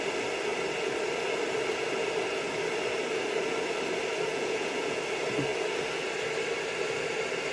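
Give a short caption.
Pet grooming dryer on a stand arm running steadily, blowing air over a long-haired miniature dachshund's coat: an even rush of air with a low hum and a faint high whine.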